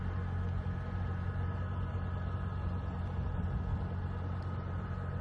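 Steady low hum like a distant motor, with a faint steady high whine over it, and two short low bumps near the end.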